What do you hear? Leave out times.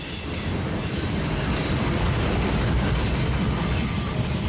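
Loaded autorack cars of a CSX freight train rolling past, a steady rumble of steel wheels on rail with some clacking over the joints. Thin, high-pitched wheel squeals come and go throughout.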